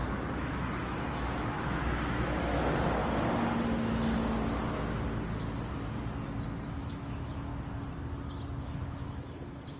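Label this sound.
locomotive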